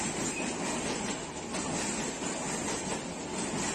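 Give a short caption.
Express train of LHB coaches hauled by a WCAM-3 electric locomotive running past at speed: a steady loud rumble with the clickety-clack of wheels over rail joints.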